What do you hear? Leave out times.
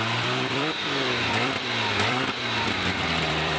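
Inboard sterndrive boat engine run on its trailer with a garden hose supplying cooling water. It is revved up and back down several times.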